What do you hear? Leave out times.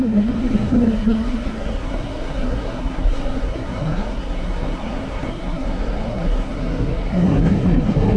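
Cabin sound of a London Underground Central line 1992 Stock train under way, with the rumble and clatter of the wheels on the track.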